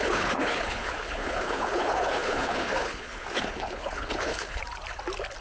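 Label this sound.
sea waves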